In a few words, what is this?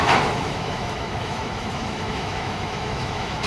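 factory ambience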